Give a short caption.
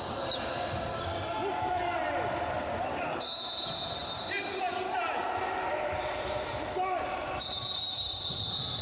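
Handball game sounds in a reverberant sports hall: the ball bouncing on the court floor, sneakers squeaking and players shouting.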